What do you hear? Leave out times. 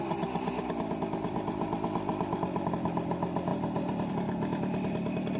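A Jawa Mustang moped's small two-stroke single-cylinder engine running under way as it is ridden.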